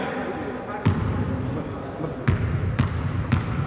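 A basketball bouncing on a hardwood court, dribbled by a player before a free throw: one bounce about a second in, then three more about half a second apart near the end.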